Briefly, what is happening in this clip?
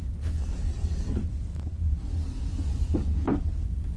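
A wood graining tool scraping and rubbing as it is dragged through wet acrylic paint on a board. A few sharp taps and knocks sound.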